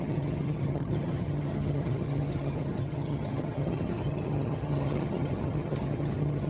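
Car driving on a gravel road: a steady low rumble of tyres rolling over gravel.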